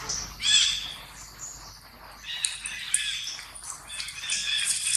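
High-pitched animal calls, a short series of arching squeaks near the start and another about halfway through. A rustling noise builds near the end.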